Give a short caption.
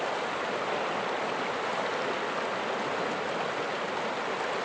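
Fast river water rushing steadily through whitewater.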